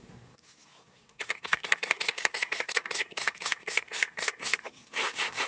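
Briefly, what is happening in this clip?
A stiff brush scrubbing the plastic housing of a Makita 4190D cordless circular saw in soapy water, in quick back-and-forth strokes that clean off rust and grime from water corrosion. It stops briefly a few times.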